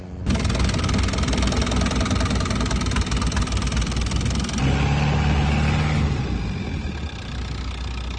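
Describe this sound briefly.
Thai longtail boat's exposed inboard engine, mounted on the stern pivot with its long propeller shaft, running.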